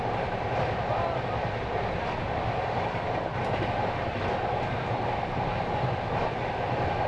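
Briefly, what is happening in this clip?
Indian Railways passenger express running at speed, heard from an open coach doorway: a steady, loud rumble of wheels on rail.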